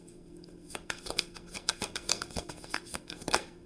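A deck of tarot cards being shuffled by hand: a rapid run of flicking card clicks starting about a second in and stopping shortly before the end.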